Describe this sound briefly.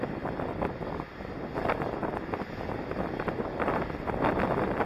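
Wind buffeting the microphone of a moving skater's camera, over the steady rolling rumble of inline skate wheels on asphalt, with irregular small clicks and knocks.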